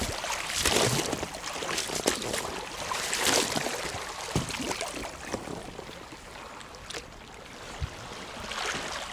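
Water splashing and trickling around a boat drifting down a river current, with scattered light knocks and splashes.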